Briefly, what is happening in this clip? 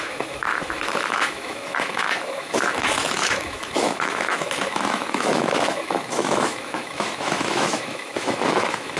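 Ice crampons crunching on ice and frozen snow, step by step.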